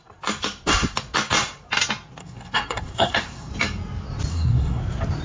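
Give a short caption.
Metal tools clinking and tapping on a chainsaw's bare metal crankcase.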